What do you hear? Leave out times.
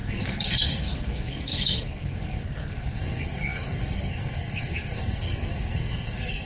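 Wild birds chirping and calling in short high notes.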